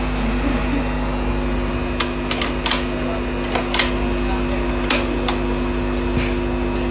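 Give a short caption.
Garrard record player with a steady electrical hum and scattered light mechanical clicks and taps as its front control sliders are handled.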